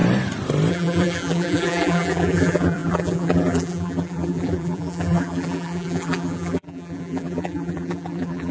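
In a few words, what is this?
motorcycle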